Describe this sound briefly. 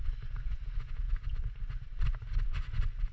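Mountain bike descending a dirt singletrack at speed: a constant rumble of wind buffeting the microphone.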